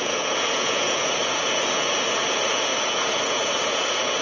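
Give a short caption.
Handheld butane gas torch burning steadily with a loud, even hiss, its flame played into a crucible to melt silver scrap.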